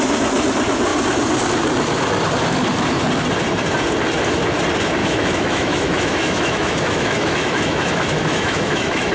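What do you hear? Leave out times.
Steam locomotive hauling a freight train of mineral wagons, growing steadily louder as it approaches and passes at close range with a rapid beat of exhaust and wheel noise. After it goes by, the lower rumble and clatter of the wagons rolling past carries on.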